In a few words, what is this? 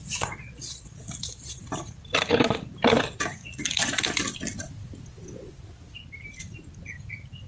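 rustling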